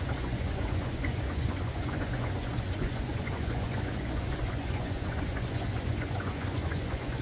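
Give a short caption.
Steady summer rain, an even hiss with fine drop patter throughout.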